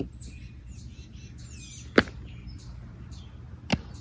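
Birds chirping faintly over a steady outdoor background, with one sharp smack about two seconds in and a smaller one near the end.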